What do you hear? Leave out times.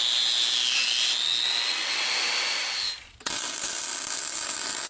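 Electric angle grinder scoring steel tubing, cutting a groove along a small crack beside an old weld so the repair weld can penetrate.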